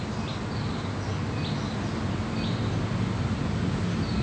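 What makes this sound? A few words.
bird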